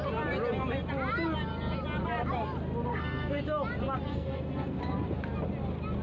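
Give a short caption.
An engine on a fishing boat running steadily with a low hum, under background chatter of several voices.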